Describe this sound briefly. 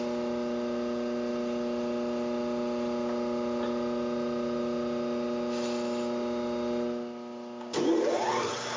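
Steady electric hum from the shop machinery.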